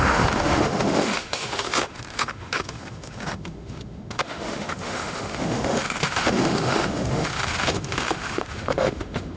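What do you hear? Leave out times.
Skateboard wheels rolling on rough asphalt, with sharp clacks and slaps from time to time as the board and the skater's feet land after jumps.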